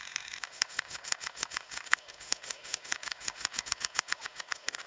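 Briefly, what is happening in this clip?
A knife blade slicing and chopping through a dry, crumbly bubble bar.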